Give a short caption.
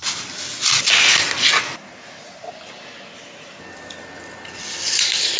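Short bursts of rustling and crackling.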